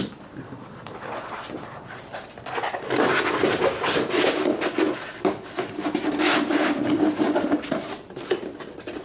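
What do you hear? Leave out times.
Paper and a thin plastic sheet rustling and crinkling in irregular bursts as hands handle them and roll the plastic into a cone.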